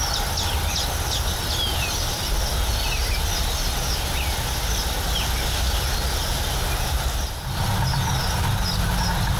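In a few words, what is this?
birds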